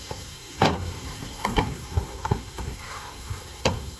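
Spatula stirring and scraping ground beef and frozen corn-and-bean mix in a stainless steel skillet: several sharp scrapes and knocks against the pan, loudest about a second in and near the end, over a faint sizzle.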